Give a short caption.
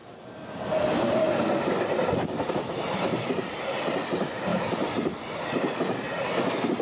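A JR Freight train hauled by an EF210 electric locomotive runs through a level crossing, its wheels clattering over the rail joints.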